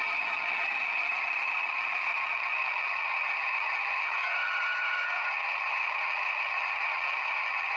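Sound decoder of a Trix H0 model DB class 724 Indusi measuring railcar playing its diesel railbus running sound through the model's small speaker. About four and a half seconds in, a brief high brake squeal sounds as the railcar slows to a stop.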